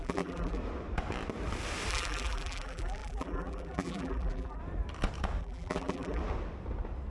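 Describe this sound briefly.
Aerial fireworks display: shells bursting one after another in a steady run of bangs and crackles.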